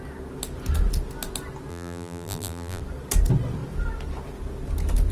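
Computer keyboard keystrokes and clicks, irregular and scattered, with a few low thumps between them.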